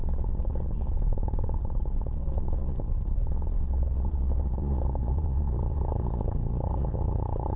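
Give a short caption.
Single-engine Cessna's piston engine and propeller running steadily, heard inside the cockpit.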